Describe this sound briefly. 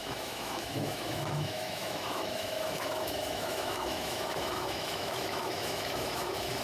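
Motor-driven stone mill grinding almonds into amlou paste, running with a steady hum.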